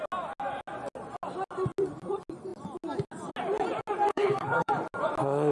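Several voices talking, the sound chopped by brief dropouts several times a second, then a loud, held shout on one steady pitch near the end.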